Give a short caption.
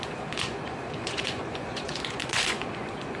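Plastic wrapping on a spiral-cut ham crinkling as it is cut and torn open with a dull knife.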